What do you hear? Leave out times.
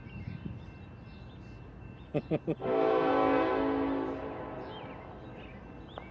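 Locomotive air horn of an approaching BNSF train sounding three blasts.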